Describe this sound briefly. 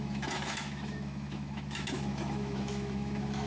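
Kubota mini excavator's diesel engine running steadily, with frequent sharp cracks and knocks scattered through as it works clearing trees and brush.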